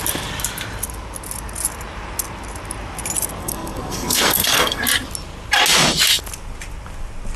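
A bunch of keys jangling and clicking as a wall-mounted mailbox is unlocked, in two short bursts about halfway through.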